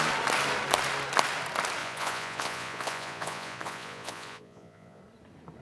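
Tail of an outro sting fading out: a held chord dies away within the first half-second, then faint clicks, about two or three a second over a hiss, fade to near silence a little before the end.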